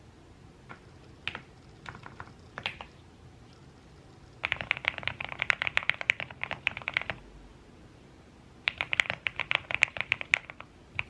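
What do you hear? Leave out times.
Typing on a mechanical keyboard.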